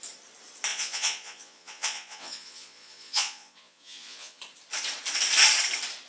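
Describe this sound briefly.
K'Nex fruit machine mechanism running: hard plastic parts and balls clicking and clattering.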